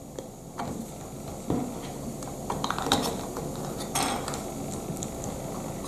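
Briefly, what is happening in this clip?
Plastic Lego bricks clicking and clattering as they are handled and pressed together.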